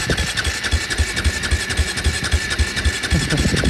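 2009 KTM 450 SX quad's single-cylinder four-stroke engine being cranked by its electric starter: a steady whine over a fast, even chug of about five beats a second that never catches. It will not fire because the fuel tap had been left off.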